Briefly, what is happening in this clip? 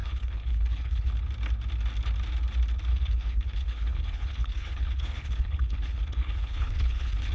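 Inside a car driving in heavy rain: a steady low rumble of engine and road noise, with the hiss of rain on the windshield and roof.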